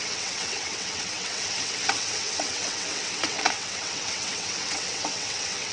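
Spatula stirring a thick onion-tomato masala in a nonstick pan, giving a few light clicks and taps against the pan over a faint steady hiss of the masala cooking on low heat.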